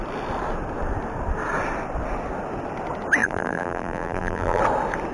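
Steady rush of flowing river water, with wind buffeting the microphone in low gusts. There is one sharp click about three seconds in.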